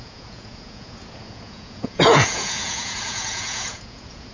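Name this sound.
electric fishing reel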